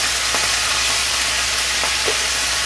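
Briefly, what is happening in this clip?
Chopped onions frying in hot oil in a frying pan, with a steady sizzle.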